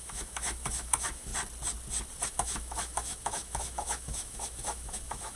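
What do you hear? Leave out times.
Posca paint marker scratching over a small cutout piece in quick back-and-forth strokes as it colours it in.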